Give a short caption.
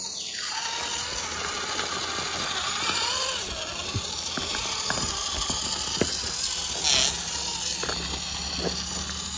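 Axial SCX24 micro crawler's small electric motor and gearbox whirring faintly, the pitch rising and falling with the throttle as it crawls over rock, with a few sharp clicks and knocks of tyres and chassis on stone.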